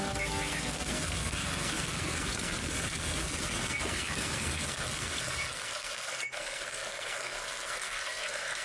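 Water pouring steadily in a thin stream from a bamboo pipe spout and splashing below.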